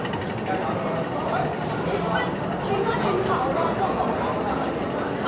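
Crowd of commuters talking on a packed metro platform, with a high, rapid, even pulsing sound running steadily underneath the voices.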